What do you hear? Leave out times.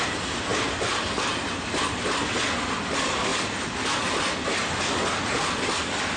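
Freight train of loaded flat wagons rolling past at steady speed: a continuous rumble of wheels on rail, with a dense, rapid clickety-clack of wheels over rail joints.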